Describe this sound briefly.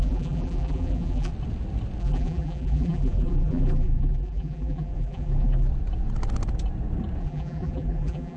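Steady road and engine noise heard inside a vehicle driving on a wet highway in the rain, dominated by a deep rumble.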